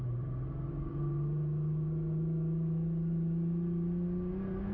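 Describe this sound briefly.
Turbocharged car engine, fitted with a Pulsar GTX3575R turbo, accelerating hard as heard from inside the cabin.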